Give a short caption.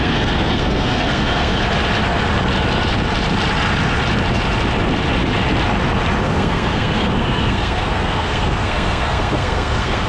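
Steady road noise from a moving vehicle on a busy city street: a continuous low rumble of engine, tyres and wind on the microphone, with surrounding scooter, motorcycle and car traffic.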